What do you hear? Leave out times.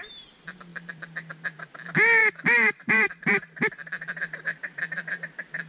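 Mallard duck calls blown by hunters: three loud series of quacks, each a run of about ten evenly spaced notes that taper off, with softer, quicker chatter between the series.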